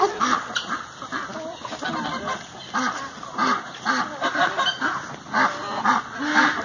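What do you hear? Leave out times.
Farm poultry calling in repeated runs of short calls, several runs one after another.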